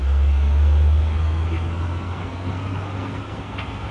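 Truck engine rumbling deep and strong as a loaded truck passes close by on an uphill grade, then dropping lower after about a second and a half as it pulls away.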